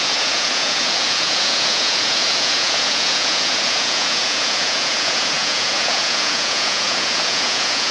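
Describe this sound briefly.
Mountain river rushing over boulders in whitewater rapids: a steady, even rushing noise.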